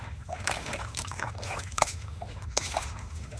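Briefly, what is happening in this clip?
Shallow lake water trickling and lapping around a hand releasing a bass, with scattered small splashes and drips at irregular moments.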